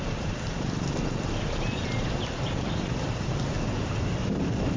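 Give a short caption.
Thunderstorm.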